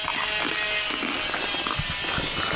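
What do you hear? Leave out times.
Crisp fried jackfruit chips crunching as they are chewed: an irregular run of short crackling clicks.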